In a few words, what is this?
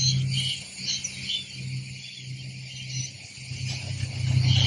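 outdoor ambience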